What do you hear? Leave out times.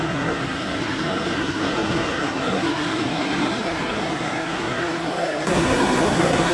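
Brushless electric motor and pusher propeller of a Bixler 3 RC plane in flight, recorded by its onboard camera: a steady whine that drifts slightly in pitch with throttle, over wind rush.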